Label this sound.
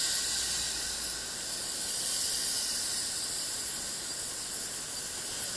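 wet road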